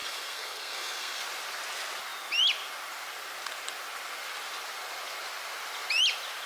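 A small bird calling twice, about three and a half seconds apart, each a short, high, quick phrase of sharply sliding notes, over a steady faint outdoor hiss.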